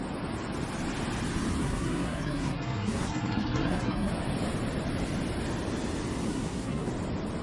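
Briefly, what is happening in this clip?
Ocean waves.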